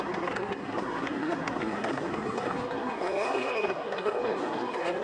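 Wooden roller coaster train running along its track: a steady, loud rattling rumble of the wheels on the rails, with rapid clacking throughout.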